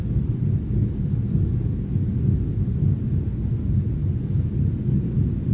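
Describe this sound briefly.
Steady low rumble of room background noise, with a few faint clicks.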